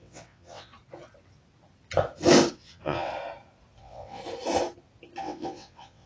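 Person eating fiery ghost-pepper noodles from a cup: a loud, sharp burst of breath about one and a half seconds in, then more noisy breaths and small mouth and utensil sounds.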